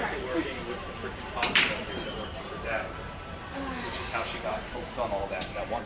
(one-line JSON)
{"title": "Student Center, The College of New Jersey, Pennington Road, Ewing Township, NJ, USA - Game Room", "date": "2014-02-28 17:00:00", "description": "Recording of the chatter in the game room at the TCNJ Stud.", "latitude": "40.27", "longitude": "-74.78", "timezone": "America/New_York"}